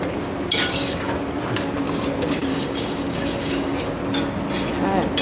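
A spoon stirring and scraping through a thick, simmering meat-and-pea stew in a pot, over a steady low hum. There is a light click about a second in and a few small clinks near the end.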